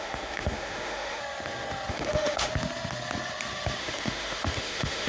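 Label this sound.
electric winch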